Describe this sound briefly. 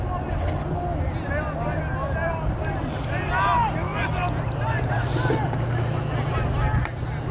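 Wind buffeting the microphone with a steady low rumble, under scattered distant shouts and calls from rugby players and spectators.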